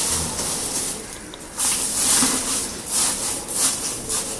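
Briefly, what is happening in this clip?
Dry leaves rustling and crackling irregularly as they are pushed and spread by hand into a compost container as a layer.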